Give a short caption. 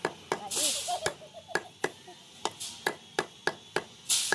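Meat cleaver chopping goat meat into small pieces on a wooden stump block.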